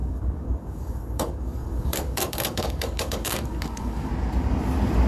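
Paper backing of a vinyl decal crackling and snapping as it is peeled off, a quick run of about ten sharp clicks over a second and a half after one lone click. A steady low rumble lies underneath and swells near the end.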